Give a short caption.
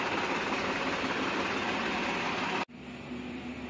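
Tafe 9500 tractor's turbocharged diesel engine running steadily.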